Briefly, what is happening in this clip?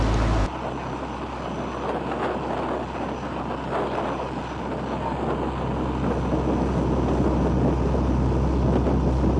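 A boat's engine running steadily under the rush of wind and water while under way.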